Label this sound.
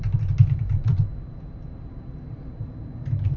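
keyboard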